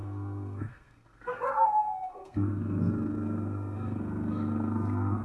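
Washing-machine wash motor running on the timer with a steady electric hum. The hum cuts out about half a second in and starts again about a second and a half later, as the wash timer pauses the motor and reverses it. In the gap a brief sound falls in pitch.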